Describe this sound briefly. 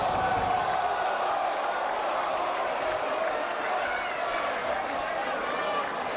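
Crowd of spectators shouting and cheering in a hall during a kickboxing bout, many voices overlapping, steady throughout.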